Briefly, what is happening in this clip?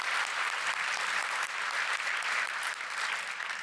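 Audience applauding.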